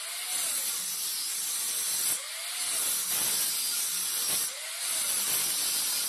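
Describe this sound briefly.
Handheld angle grinder with a cutting disc cutting channels into a brick wall.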